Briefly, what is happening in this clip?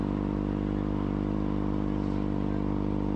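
Kawasaki ZX sportbike's inline-four engine idling steadily at close range, its pitch unchanged throughout.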